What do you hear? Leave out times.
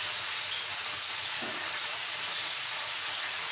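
Pieces of tilapia fish sizzling steadily as they shallow-fry in oil in a nonstick frying pan, with the occasional scrape of a spatula turning them.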